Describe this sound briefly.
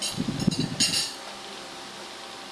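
Forks clinking and scraping on plates as food is served and eaten.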